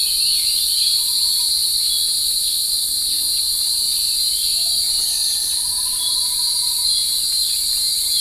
種瓜路.草楠, 桃米里 - early morning
in the wetlands, Bird sounds, Insects sounds, Cicada sounds